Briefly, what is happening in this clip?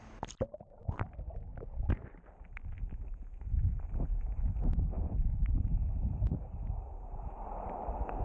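Muffled sloshing and gurgling of shallow sea water around a camera held under the surface, dulled by its waterproof housing, with small knocks and swells.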